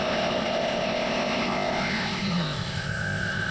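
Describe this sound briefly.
Small clockmaker's lathe motor running with a steady whine while the pivot is burnished.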